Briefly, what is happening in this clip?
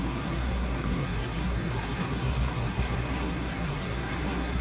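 Steady, loud rush of a heavy waterfall with a deep rumble underneath, the soundtrack of a projected video artwork of cascading water heard in a large dark hall.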